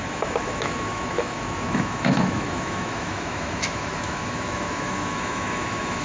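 A few light plastic clicks and a short knocking rub as the oil filler cap is taken off and the dipstick handled, over a steady hum.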